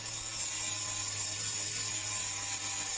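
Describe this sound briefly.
Angle grinder grinding the steel of a meat cleaver blade: a steady high hiss of the disc on metal, with the motor's hum shifting in pitch as it bears on the work.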